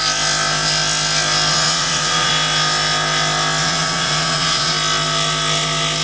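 Scroll saw running with its blade cutting through a pine block on a compound cut: a steady hum with a hiss of sawing above it.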